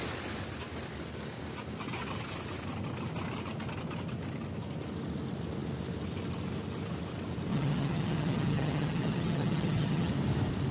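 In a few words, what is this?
propeller aircraft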